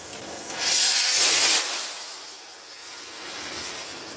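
World Class 'Lite Em Up' firework rocket launching with a loud hiss that lasts about a second, then a single sharp bang near the end as it bursts.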